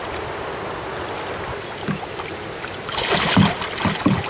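Canoe paddle stroking and splashing in calm water. About three seconds in there is a louder splash, followed by a few short, dull knocks.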